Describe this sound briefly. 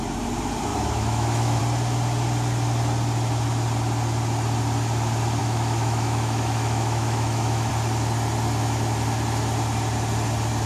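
A 1998 Oldsmobile Bravada's 4.3-litre V6 running steadily, heard from inside the vehicle.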